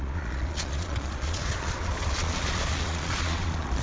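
Wind buffeting the microphone, a steady low rumble, with a few faint rustles over it.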